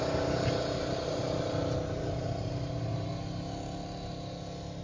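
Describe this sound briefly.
Car engine running at low speed as the vehicle rolls along a dirt track, heard from inside the cabin; the steady engine note slowly gets quieter.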